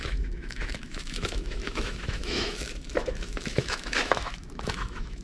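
Clear plastic protective film on a rolled diamond-painting canvas crinkling as the canvas is unrolled and pressed flat by hand, a run of uneven crackles and rustles.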